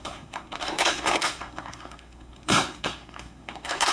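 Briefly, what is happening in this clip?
Nerf Longstrike spring blaster being primed and fired: sharp plastic clacks and snaps from its bolt and the spring-driven shots.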